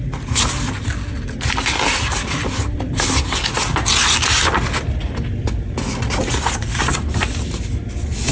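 Paper pages of a model kit's instruction booklet being leafed through and handled, rustling and flicking in several bursts.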